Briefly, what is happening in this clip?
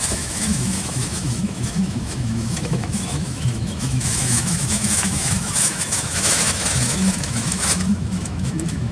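Plastic bag rustling and crinkling as it is handled, in two stretches, with a few sharp clicks from plastic containers being handled later on.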